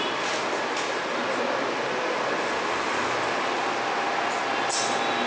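Whiteboard marker drawing circuit lines: brief scratchy, squeaky strokes, one at the start and a sharper one about four and a half seconds in, over a steady hiss.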